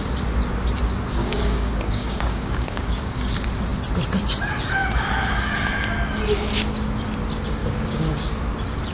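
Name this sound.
rooster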